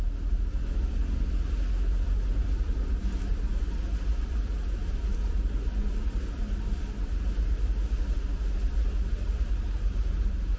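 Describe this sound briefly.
Steady low rumble of an Isuzu Traviz truck driving slowly through a flooded street, engine and road noise together.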